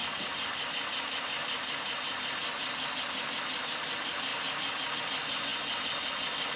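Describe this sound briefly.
HighTex 205-370 cylinder-arm, triple-feed heavy-duty industrial sewing machine running steadily as it stitches thick lifting-sling webbing, with a constant high hiss and an even rhythm.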